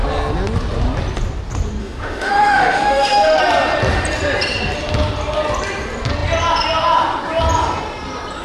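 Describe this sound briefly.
Basketball dribbled on a hardwood gym floor, with players and bench shouting in a large gymnasium hall.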